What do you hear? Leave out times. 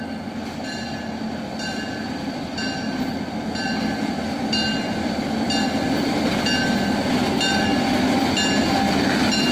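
Diesel locomotives hauling a freight train slowly past.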